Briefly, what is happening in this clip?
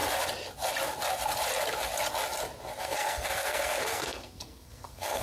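Paydirt gravel and water swishing and grating in a plastic gold pan as it is shaken and swirled in a tub of water.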